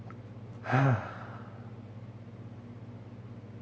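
A man's sigh of frustration about a second in: a voiced breath out that falls in pitch, over a faint steady low hum.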